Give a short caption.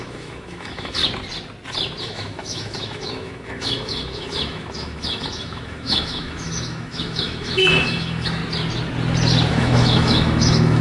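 Small birds chirping over and over in short, high calls.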